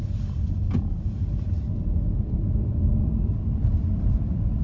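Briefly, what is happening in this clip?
A car driving: a steady low rumble of engine and road noise, with a few sharp knocks.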